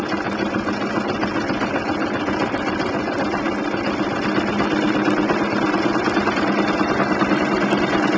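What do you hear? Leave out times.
Bernina 1260 sewing machine running fast and steadily while free-motion quilting, the needle stitching rapidly.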